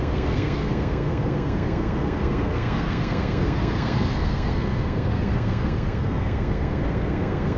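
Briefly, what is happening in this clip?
Steady, loud street traffic noise mixed with wind buffeting the microphone.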